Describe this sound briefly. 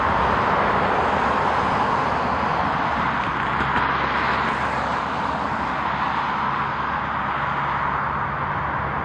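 Jet airliner engines running: a steady, loud rush of jet noise.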